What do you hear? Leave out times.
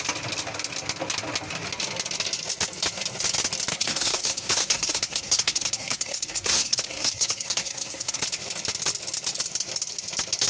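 Hail and wind-driven heavy rain pelting down, a dense rattle of countless hits on surfaces under a steady rush.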